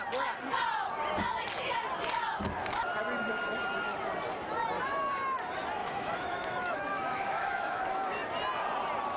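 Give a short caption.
A football crowd and sideline yelling and cheering during a play, with many voices overlapping throughout.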